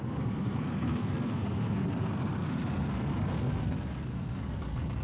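Vanguard rocket's engine igniting on the launch pad: a loud, steady low rumble that eases slightly about four seconds in.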